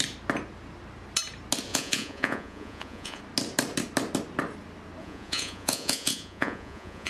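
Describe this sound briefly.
Hand hammer striking a steel knife blade on a stump anvil.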